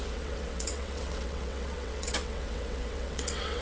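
A few faint computer mouse clicks, spread out over a few seconds, as options are picked from an on-screen menu, over a steady low electrical hum.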